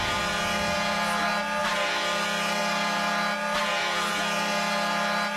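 Hockey arena goal horn blowing continuously: a loud, steady, low air-horn blast with many overtones. Faint falling sweeps in pitch recur about every two seconds over it.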